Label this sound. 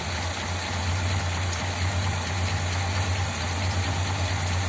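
car engine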